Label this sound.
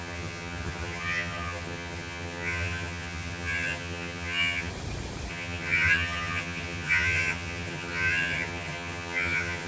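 cat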